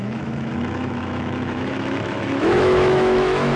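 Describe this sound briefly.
Car engine accelerating, its pitch climbing steadily.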